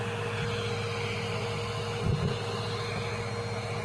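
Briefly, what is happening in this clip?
Bissell Helix vacuum cleaner running steadily with its hose wand over carpet, a constant motor hum.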